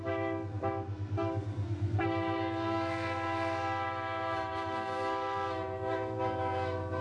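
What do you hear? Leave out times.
Air horn of a pair of GE AC44i diesel-electric locomotives hauling an empty ore train uphill.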